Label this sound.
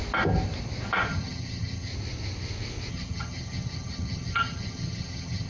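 insects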